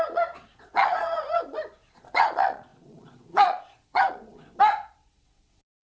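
A dog barking: about six calls, the second a longer wavering yelp about a second in, the last three short sharp barks a little over half a second apart.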